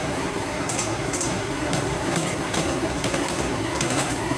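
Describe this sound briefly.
Keys being pressed on an HP laptop keyboard: a run of light, irregularly spaced clicking taps.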